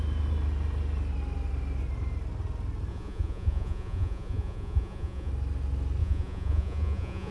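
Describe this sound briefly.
Can-Am ATV engine running at low trail speed, the revs rising and easing with the throttle.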